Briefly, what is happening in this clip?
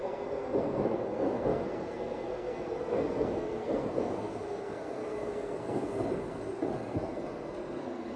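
E2 series Shinkansen pulling in slowly, its traction-motor whine and wheels on the rails loudest as the front cars pass. The whine sinks in pitch and the sound eases as the train decelerates.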